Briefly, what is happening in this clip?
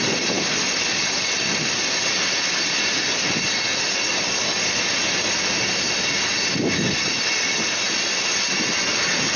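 Freight train rolling by, a steady rush of steel wheels on rail with faint high, steady squeal tones over it.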